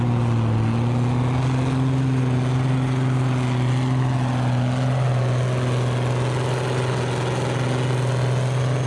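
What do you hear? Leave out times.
Vintage tractor diesel engines running hard under load while dragging a tractor-pulling weight sled, a loud steady engine note whose pitch wavers slightly.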